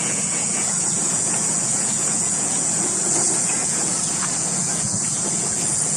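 Steady high-pitched chorus of insects, with a couple of faint small clicks about four and a half seconds in.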